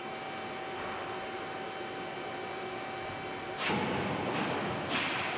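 Fryer MC-60 CNC vertical machining center running with a steady hum and a thin whine. About four seconds in, a louder rushing noise comes in as three surges and the whine stops.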